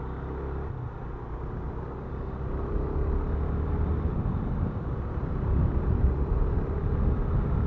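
Yamaha Fazer 250's single-cylinder engine pulling hard as the motorcycle accelerates, with wind rush on the microphone growing louder as speed builds.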